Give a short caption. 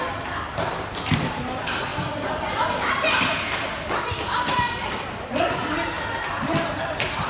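Futsal game in play: the ball thudding off players' feet and the hard court, with players calling out to each other.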